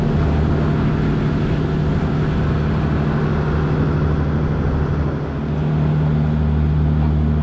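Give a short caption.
Fishing boat's engine running under way, with the hull and wake water rushing past.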